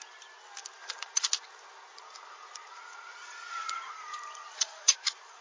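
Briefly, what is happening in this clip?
Sharp wooden knocks and clacks as cut lumber blocking is handled and a cordless circular saw is set down on the ground.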